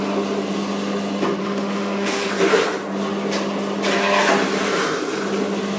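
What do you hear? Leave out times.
Electric juicer running with a steady motor hum, grinding watermelon chunks with their rind as they are pressed down the feed chute with a plunger. The grinding swells and eases as each piece goes through.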